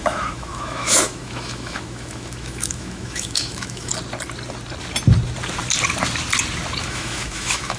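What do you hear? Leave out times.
Close-miked chewing and biting of saucy steamed lobster tail.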